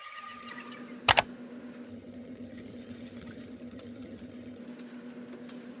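Light, quick tapping on a laptop keyboard over a steady low hum. A sharp double knock about a second in is the loudest sound.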